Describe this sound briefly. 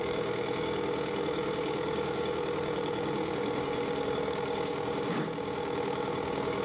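Diesel injection pump test bench driving a four-cylinder 4JB1 inline injection pump: a steady mechanical run with a constant whine, as the pump delivers fuel into the bench's measuring glasses.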